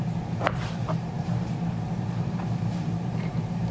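Knife cutting raw pork ribs into small pieces on a plastic cutting board, with a couple of sharp taps of the blade on the board about a second in. A steady low hum runs underneath.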